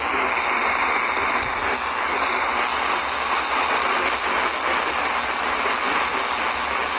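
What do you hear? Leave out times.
Steady static hiss from an Eton portable radio's speaker, with no broadcast coming through.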